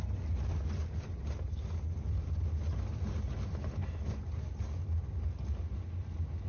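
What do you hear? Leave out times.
Motor vehicle driving along a dirt road: a steady low rumble of engine and tyres, with scattered small knocks and rattles from the rough surface.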